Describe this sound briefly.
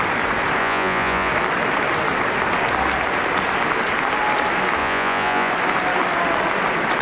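A large audience applauding steadily, with a few voices calling out above the clapping.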